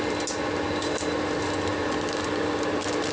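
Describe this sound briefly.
Steady hum of an induction cooktop running under a simmering pot, with a few faint light clicks as chaat masala is sprinkled in.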